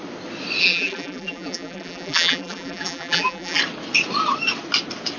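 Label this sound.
clicks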